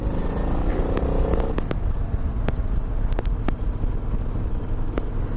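2015 Victory motorcycle's V-twin engine accelerating hard. The revs rise, dip at a gear change at the start, rise again for about two seconds, then hold steadier, with a few sharp ticks.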